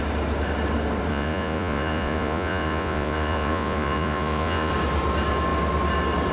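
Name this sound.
train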